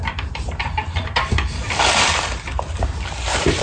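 A plastic furikake seasoning packet rustling and crinkling as a toddler handles and turns it in her hands, loudest for a moment about two seconds in.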